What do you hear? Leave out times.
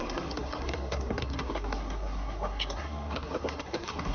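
Close-miked mukbang eating sounds: wet chewing and rapid clicking mouth noises from eating a soft cake.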